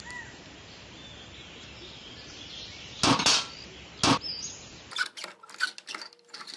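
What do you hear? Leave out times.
A string of short clicks and knocks as a miniature toy hand pump is handled, with a few chirps.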